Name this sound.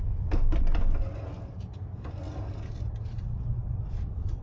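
wind noise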